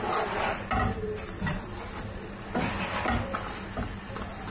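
Wooden spatula scraping and tapping against a non-stick frying pan as a gözleme is pushed round to turn it while it cooks: a few short scrapes and clicks, the sharpest about a second in.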